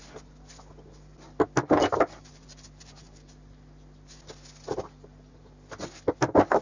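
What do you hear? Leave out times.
Light clicks, knocks and rattles of metal parts being handled, including a bit being fitted into a drill press chuck.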